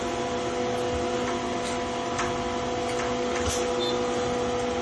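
Steady machine hum made up of several even tones over a faint hiss, with a few faint short clicks.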